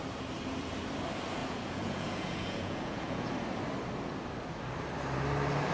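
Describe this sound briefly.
Motor vehicles running and road traffic passing, swelling and fading several times.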